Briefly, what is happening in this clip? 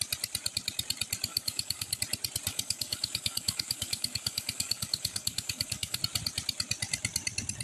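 Old Petter-type diesel engine running steadily with a fast, even firing beat while it drives an irrigation water pump. Water gushes from the pump's outlet pipe underneath.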